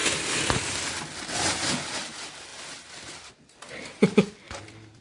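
Plastic bag rustling as it is pulled off a tower fan, fading out after about three seconds, then two short, loud knocks about four seconds in as the fan's plastic body is handled.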